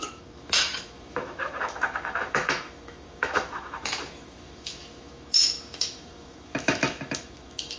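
Metal measuring spoons clinking together on their ring, with light clicks from handling a spice jar while celery seed is measured out. The clinks come irregularly, with a short run of ringing clinks about one and a half seconds in.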